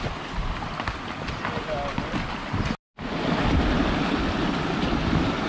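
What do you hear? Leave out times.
A horse's hooves splashing and squelching through a shallow muddy creek, with running water rushing steadily around them.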